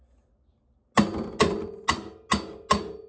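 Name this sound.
knocking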